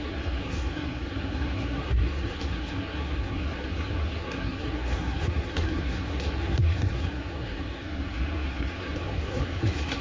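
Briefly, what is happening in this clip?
Steady low kitchen hum, with irregular soft thumps and a few sharp knocks from food being prepared at the counter.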